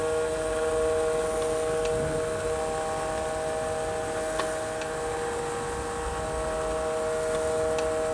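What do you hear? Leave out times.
Hornby Class 395 Javelin OO-gauge model train's electric motor humming faintly as the train crawls at a very slow speed on the train set's low-output controller, with a few faint clicks.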